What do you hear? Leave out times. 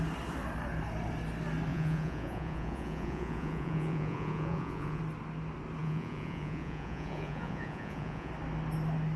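City street ambience: car traffic passing and passersby talking, over a steady low hum.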